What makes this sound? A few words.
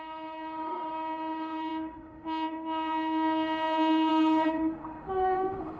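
train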